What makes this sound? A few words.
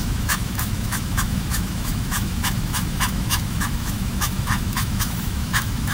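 pen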